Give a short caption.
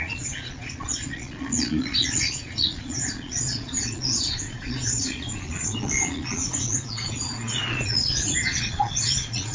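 Small songbirds chirping and twittering from a television's speakers: many quick, high notes, often falling in pitch and overlapping, over a steady low hum.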